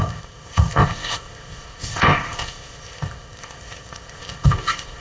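A knife and raw chicken knocking on a wooden cutting board: a few scattered taps, with one sharp, loud knock a little over one and a half seconds in.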